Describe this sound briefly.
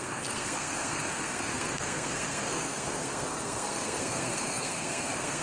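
Wind rushing steadily over a body-worn camera's microphone on an open mountain path.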